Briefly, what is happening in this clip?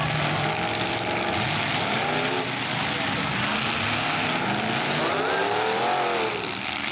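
Engines of several 1980s full-size demolition derby cars running and revving hard as the cars push and crash on the dirt floor, rising and falling in pitch, with crowd voices mixed in.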